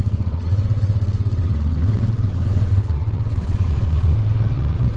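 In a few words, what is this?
ATV engine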